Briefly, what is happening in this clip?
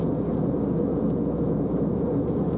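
Steady cabin noise of a jet airliner at altitude: the engines and the rush of air past the fuselage, heard from inside the cabin as an even, low rumble that does not change.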